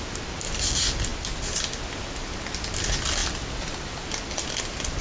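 Wrapper of a Topps baseball card pack being torn open by hand and crinkled: short crackly rips and rustles, loudest about a second in and again about three seconds in.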